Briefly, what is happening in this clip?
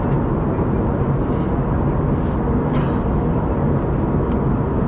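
Steady cabin drone of an Airbus A321neo in descent, heard from a window seat by the engine: a low, even roar of engine and airflow with a faint steady hum in it.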